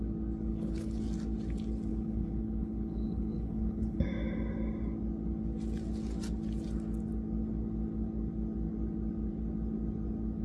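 Steady low hum, with two brief soft hissing noises and, about three and a half seconds in, a click and a short tone.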